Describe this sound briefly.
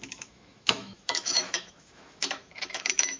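Metal parts and hand tools clinking and knocking on a steel workbench: a quick series of sharp clicks and taps, some with a short metallic ring.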